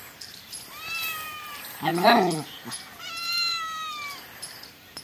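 Tabby kitten giving two long, high, drawn-out wailing meows, with a louder, lower cry that rises and falls between them about halfway through: the defensive calls of a kitten squared off against a dog.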